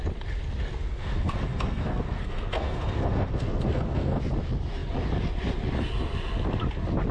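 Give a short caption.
Steady wind rush on the microphone of a cyclocross bike ridden at speed, with frequent clicks and rattles from the bike as it runs over rough ground.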